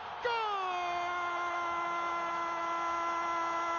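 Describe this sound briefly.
Football commentator's drawn-out goal cry on a single held note.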